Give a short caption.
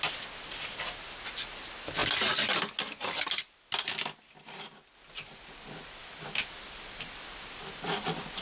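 Plastic Hot Wheels track pieces being handled and fitted together on a tabletop: irregular clicking and clattering, in a few busier spells of plastic knocking.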